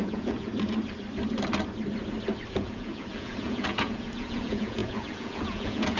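Miniature railway train running along its narrow track, a steady rumble of the wheels on the rails with a few sharp clicks scattered through it.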